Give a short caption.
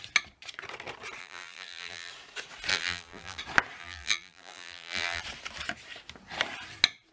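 Cardstock being folded along its score lines and creased with a bone folder: repeated scraping swishes of the folder rubbing over the paper, broken by sharp clicks and taps of card and tool on the cutting mat.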